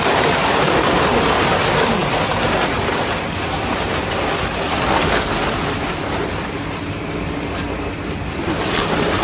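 Single-shaft plastic shredder tearing up woven polypropylene bags: a loud, dense crackling and rattling of plastic being cut by the rotor, with sharper cracks now and then. Near the end a steady machine hum comes up under it.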